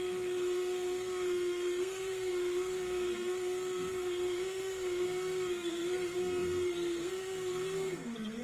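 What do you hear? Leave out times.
Air motor of a Tri Tool 208B pipe beveling machine running a cut on 6-inch stainless schedule 80 pipe, a loud steady whine.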